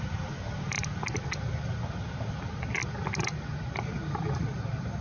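Short sharp clicks and crackles in two clusters, about a second in and about three seconds in, over a steady low hum.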